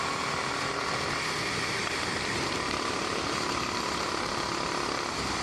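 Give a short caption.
Rental go-kart's 270cc four-stroke single-cylinder Honda engine running hard, heard from on board the kart, rising and falling in pitch as it accelerates and slows through the corners.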